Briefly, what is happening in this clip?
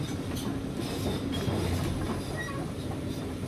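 Tracked excavator at work: its diesel engine runs steadily with a faint high hydraulic whine that slowly rises and falls, while its boom swings.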